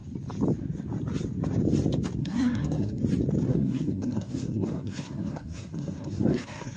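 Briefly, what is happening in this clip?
Footsteps crunching through deep snow, irregular crisp steps.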